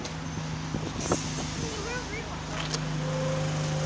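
Alexander Dennis Enviro200 single-deck bus's diesel engine running at a stop, a steady hum that grows louder as the bus is boarded, with a few short clicks and a higher tone joining near the end.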